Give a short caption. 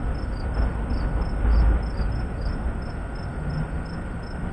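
Insects chirping in a fast, even rhythm, with a constant high-pitched whine above it, over a faint low rumble.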